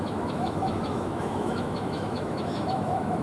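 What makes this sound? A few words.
bird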